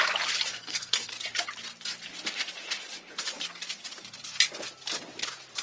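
A small, just-caught fish flopping on the ice floor: an irregular run of sharp slaps and taps.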